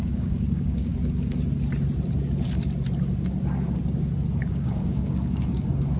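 Tabby cat chewing fresh fish, with faint irregular clicks and smacks of eating over a steady low background hum.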